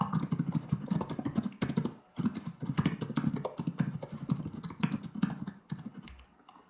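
Computer keyboard typing picked up through an open voice-chat microphone: a rapid, irregular run of key clicks that thins out and stops near the end.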